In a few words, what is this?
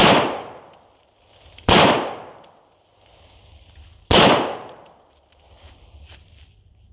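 handgun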